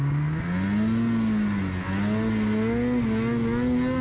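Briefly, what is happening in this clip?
Ski-Doo 850 Summit snowmobile's two-stroke twin engine running under changing throttle.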